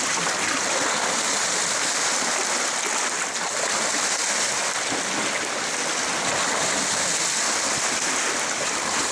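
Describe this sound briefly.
Small waves washing in and splashing against a rocky shore.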